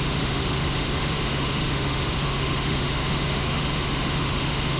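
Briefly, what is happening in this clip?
Helicopter in flight: steady engine and rotor noise with a constant low hum, unchanging throughout.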